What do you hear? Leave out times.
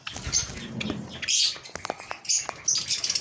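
Small cage birds chirping.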